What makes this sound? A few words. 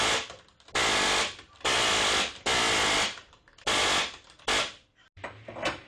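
impact wrench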